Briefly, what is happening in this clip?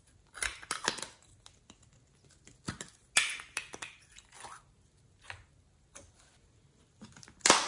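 Slime being poured and squeezed out of small plastic jars and tubs into a bowl: soft wet squelching and plopping as it slides out, with sharp clicks and crinkling of the plastic containers being handled.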